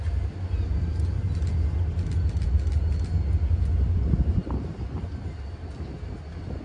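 Freight train cars rolling across a concrete viaduct: a low rumble with faint clicking from the wheels, easing off about two-thirds of the way through.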